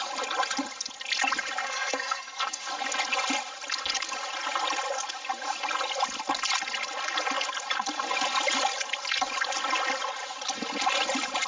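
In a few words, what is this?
kayak paddle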